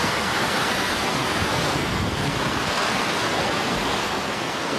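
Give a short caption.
Heavy storm surf breaking and churning over rocks, a loud steady rush, with wind buffeting the microphone; the waves are driven by a hurricane swell on a very large tide.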